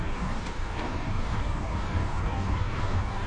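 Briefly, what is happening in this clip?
DAF XF truck running on the road, its engine and road noise a steady low drone.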